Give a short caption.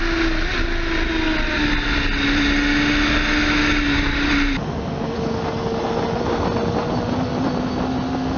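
Racing sidecar outfit's engine heard onboard at speed, wind rushing over the microphone.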